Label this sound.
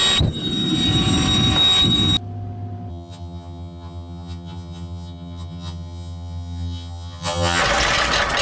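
engine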